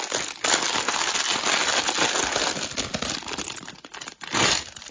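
Foil blind-box bag crinkling as it is crumpled and opened by hand. It makes a dense, crackly rustle that thins out after about four seconds, with one more short rustle near the end.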